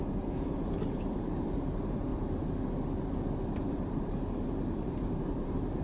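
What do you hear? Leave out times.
Steady low hum of a truck running, heard from inside its cab, even in level throughout.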